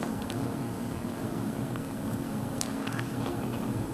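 A few faint, small ticks and clicks of a precision screwdriver turning out a tiny Phillips screw inside an opened iPhone 7, over a steady low room hum.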